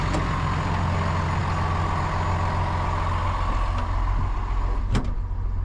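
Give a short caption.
A 2014 Hino 268 box truck's inline-six diesel engine idling steadily.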